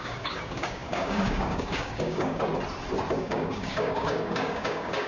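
Steel mason's trowel scraping and scooping mortar in a metal mortar pan, with short clicks and taps as hollow clay bricks are set and tapped into the mortar bed.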